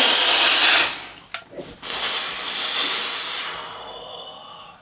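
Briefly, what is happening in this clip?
A person breathing.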